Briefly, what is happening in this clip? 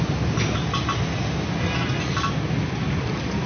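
Steady low background rumble in a workshop, with a few light clicks and knocks as small metal parts and a wheel rim are handled on a concrete floor.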